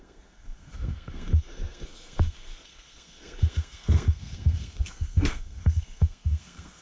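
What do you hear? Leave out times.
Skis sliding and scraping over snow on a downhill run, with wind rushing over the camera microphone.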